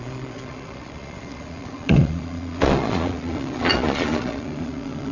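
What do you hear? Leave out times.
Mack Granite garbage truck's diesel engine running steadily, with irregular loud bangs and clatters as trash is loaded into its Pak Mor split rear-loader hopper.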